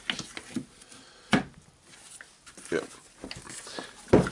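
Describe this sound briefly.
Metal power-tool housings handled and fitted together on a wooden workbench.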